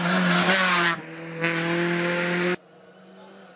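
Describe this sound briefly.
Rally car engine driven hard on the stage.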